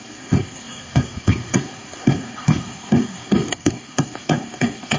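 A quick, irregular run of sharp taps and knocks, about three a second, some with a dull thud under them.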